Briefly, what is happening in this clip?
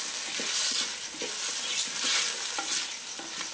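Chopped nopales and tomatillo sizzling in hot oil in a clay cazuela, stirred with a wooden spoon that scrapes and knocks lightly and repeatedly against the pot.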